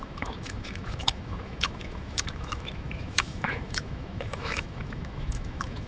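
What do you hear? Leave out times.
Person eating a ripe mango, biting and chewing the soft flesh, with many short wet mouth clicks and smacks scattered throughout.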